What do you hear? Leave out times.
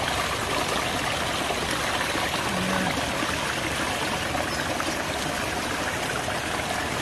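Steady rushing of a small stream flowing over rocks.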